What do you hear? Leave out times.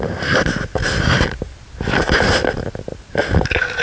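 Irregular bursts of rustling and scraping as the camera is handled and moved through brush and leaf litter.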